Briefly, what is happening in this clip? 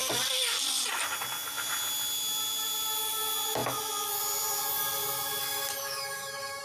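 A 220 V mains-powered DC motor from a hand mixer-grinder, running at high speed with a steady high whine, drilling into a wooden block.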